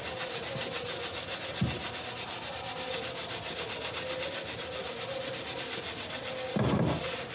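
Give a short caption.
A sponge scrubbing a red painted metal lid with cleaning paste.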